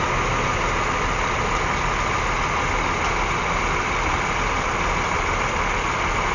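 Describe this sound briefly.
Diesel bus engine idling steadily, a constant unchanging drone.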